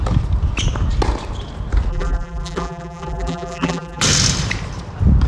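Tennis rally on a hard court: sharp pops of racket strikes and ball bounces, the loudest about a second in. A short burst of hiss comes about four seconds in, over a low rumble.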